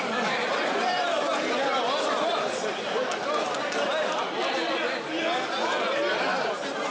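Crowd chatter: many people talking at once in overlapping voices as they greet one another.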